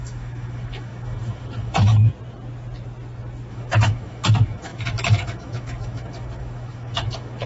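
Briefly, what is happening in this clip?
Computer keyboard typing.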